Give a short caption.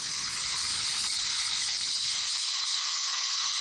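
Power tools grinding marble.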